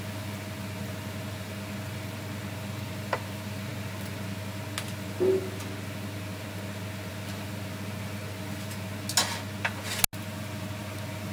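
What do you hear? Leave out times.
Kitchen sounds: a steady low mechanical hum with scattered clinks and clatters of dishes and utensils.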